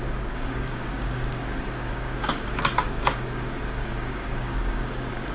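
Steady whir of a mini-ITX PC's cooling fans with its Ryzen 9 7900 under full Cinebench R23 multi-core load, a low hum under a hiss. A quick cluster of four sharp clicks comes about two and a half seconds in, with fainter ticks around half a second in and near the end.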